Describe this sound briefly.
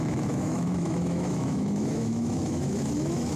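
Engines of several Group C touring cars idling and revving as the cars pull away one after another. Many overlapping engine notes rise in pitch as each car accelerates off.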